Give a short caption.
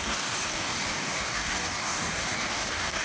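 Brass HO scale model of a Southern Pacific MC-4 cab-forward steam locomotive running along the track.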